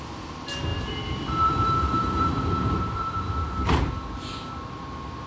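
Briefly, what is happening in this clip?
Fukuoka City Subway 2000 series car standing in a station, heard from above its underfloor equipment.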